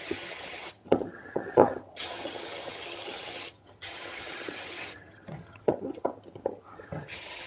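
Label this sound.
aerosol spray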